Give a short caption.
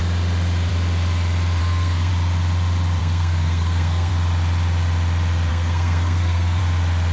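Rayco RG50 stump grinder's engine running steadily with a deep, even hum while the machine moves across the chip pile.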